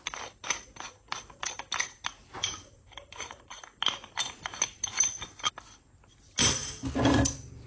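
Steel pipe wrenches clinking lightly as they are handled and knocked against other tools: short metallic ticks a few times a second. A louder burst of clatter comes near the end.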